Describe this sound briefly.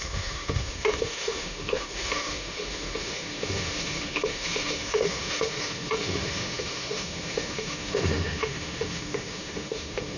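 Garlic and onion sautéing in hot oil, sizzling steadily, while a cooking utensil stirs them with irregular knocks and scrapes against the pan.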